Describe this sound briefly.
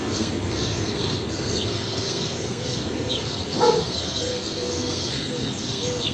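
Small birds chirping faintly and often over a quiet outdoor background.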